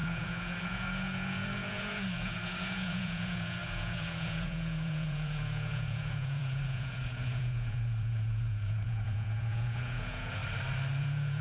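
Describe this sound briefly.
Kawasaki Versys 1000's inline-four engine pulling on the move.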